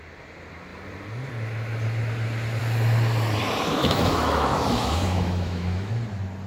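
A car driving past: its engine note and tyre noise build to a peak about four seconds in, then the engine tone drops in pitch and fades as it moves away.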